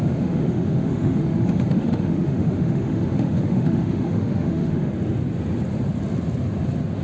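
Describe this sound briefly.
Jet airliner's engines and rushing air heard inside the cabin during landing: a loud, steady noise as the plane comes in over the ground and rolls down the runway.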